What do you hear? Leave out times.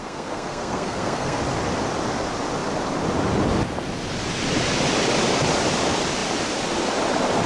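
Ocean surf washing onto a sandy beach, rising and falling in slow swells.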